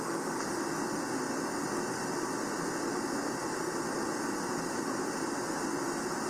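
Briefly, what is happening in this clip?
Steady, unchanging roar of running machinery.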